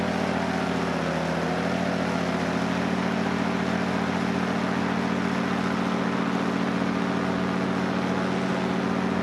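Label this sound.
paramotor engine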